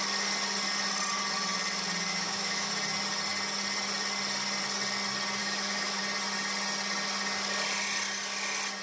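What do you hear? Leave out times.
Metal lathe running steadily with a motor hum while a cutting tool plunges into a spinning aluminium screwdriver handle, cutting grip grooves.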